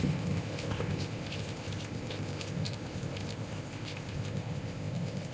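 Bihon rice noodles in sardine sauce simmering and sizzling in an aluminium pan, with many small pops and bubbles, as a wooden spatula stirs them. The sauce is being cooked down until no liquid is left.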